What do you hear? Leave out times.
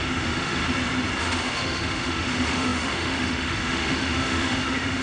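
Loaded coal train's open freight wagons rolling past on the rails: a steady rumble of wheels on track, with knocks and clatter over the rail joints and a few brief, high wheel squeals.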